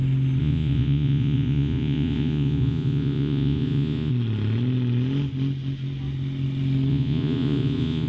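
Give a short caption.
John Deere 4440's turbocharged six-cylinder diesel working at full load, pulling a tractor-pulling sled.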